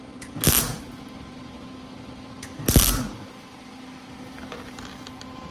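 MIG welder striking short tack welds on a steel bulkhead patch panel: two brief bursts of arc about two seconds apart, the second the loudest, and a shorter one near the end, over a steady low hum.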